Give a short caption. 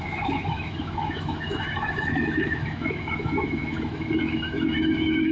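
Kubota DC-35 rice combine harvester running as it cuts and threshes rice.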